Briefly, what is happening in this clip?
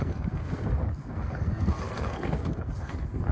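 Battery-powered RC Ford F-150 Raptor toy monster truck driving over loose desert gravel: its motor running and its wheels crunching and rattling over the rocks, with wind buffeting the microphone.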